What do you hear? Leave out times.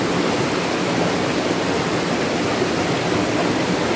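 Stream water rushing steadily.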